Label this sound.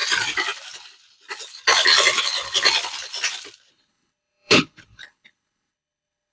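cocktail shaker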